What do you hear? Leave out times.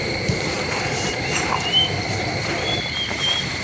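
Steady high insect trill throughout, with a few short bird chirps late on.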